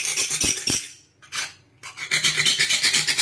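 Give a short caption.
Rapid, harsh scraping strokes of a hand-held tool along the crusted edge of a black kitchen countertop, scraping off built-up grime. The scraping comes in long runs broken by a few short pauses.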